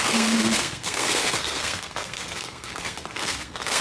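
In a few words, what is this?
plastic bag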